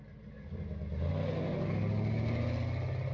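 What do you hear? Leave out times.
A car engine idling.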